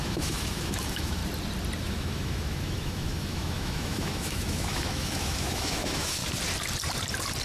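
Water splashing and trickling in and around a landing net holding a freshly netted mirror carp, with the splashing louder near the end as the net is lifted, over a steady low rumble.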